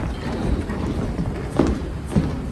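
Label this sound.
footsteps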